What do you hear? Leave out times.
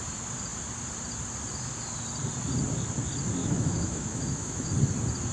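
Steady, high-pitched insect chorus throughout.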